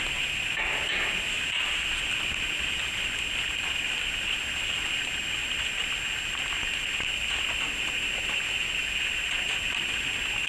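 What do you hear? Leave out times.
A steady hiss with a few faint clicks and knocks.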